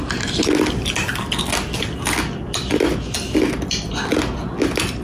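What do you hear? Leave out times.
Close-up crunching and chewing of crispy deep-fried pork chicharon.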